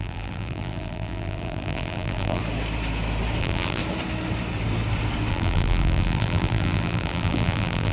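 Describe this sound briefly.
Heavy earthmoving machine's diesel engine working under load.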